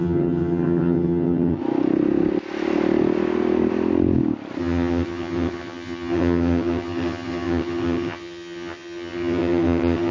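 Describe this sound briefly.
Husqvarna SMR 630 supermoto's single-cylinder engine pulling away from a standstill and accelerating, its revs climbing and dropping again at each of several gear changes, heard from on the bike.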